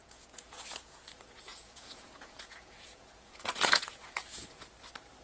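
An oracle card deck being shuffled by hand: quiet rustling and sliding of cards, with one brief louder riffle about three and a half seconds in.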